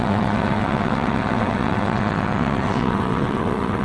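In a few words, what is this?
tractor engine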